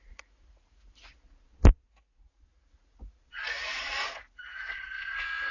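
A sharp click about one and a half seconds in, then the RC Unimog model's small electric tipping motor whining with a steady high tone as it lowers the tipper bed, in two runs with a brief pause between.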